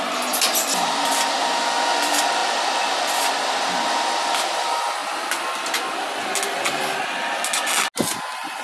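Electric arc welding on steel pipe: a steady crackling hiss with sharp pops. It cuts off abruptly near the end.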